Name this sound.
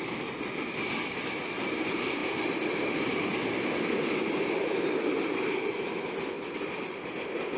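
freight train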